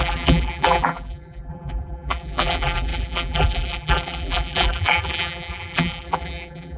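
A kitchen knife slicing through a raw head of green cabbage on a bamboo cutting board: crisp crunching cuts and the blade knocking the board, many strokes at irregular spacing.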